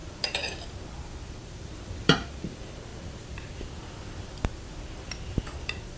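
A few faint clicks and taps of a spoon against a glass mixing bowl as soft mashed squash mixture is scraped out into a glass baking dish. The loudest tap comes a little over two seconds in.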